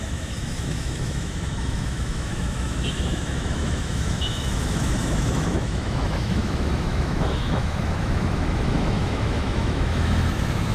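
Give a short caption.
Road traffic on a busy street: motor vehicles running and passing, over a steady low rumble.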